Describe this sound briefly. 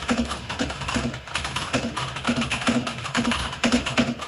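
Continuous fast typing on an IQUNIX A80 mechanical keyboard with Gateron Yellow linear switches and its stock spacebar: a dense run of key clacks broken by a few short pauses.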